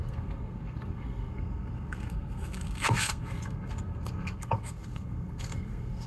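Chef's knife chopping through a leek stalk onto a wooden chopping board: one sharp chop about three seconds in and a lighter one shortly after, over a steady low hum.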